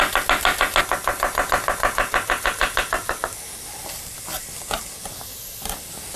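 Chef's knife rapidly chopping onion on a wooden cutting board, about six even strokes a second, stopping about three seconds in. A few faint taps follow.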